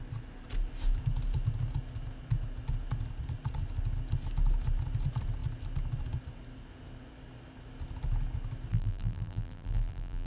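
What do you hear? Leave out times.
Typing on a computer keyboard.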